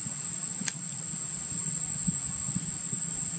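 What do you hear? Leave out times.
Steady, high-pitched drone of insects in the trees, with a low hum beneath and a couple of faint clicks.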